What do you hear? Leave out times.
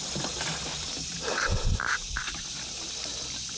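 Diluted worm-casting tea pouring from a plastic watering can's rose onto wood-chip mulch.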